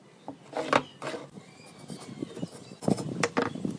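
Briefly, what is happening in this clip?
Irregular light clicks and knocks of hand tools on wood: a tape measure, pen and steel square handled against a board on a wooden workbench while it is measured and marked.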